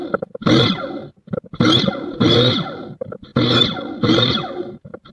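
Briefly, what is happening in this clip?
Miter saw making a quick series of short cuts through small oak strips, about eleven brief bursts, mostly in pairs, with the saw falling silent between them.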